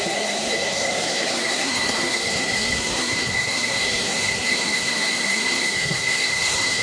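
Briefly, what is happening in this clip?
Jet engine running with a high turbine whine over a broad rushing roar.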